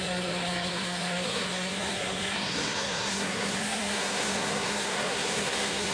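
Nissan Patrol's engine held at high, steady revs during a burnout, its rear tyres spinning and smoking on concrete, with a hiss of tyre noise under the engine note. It stops abruptly at the very end.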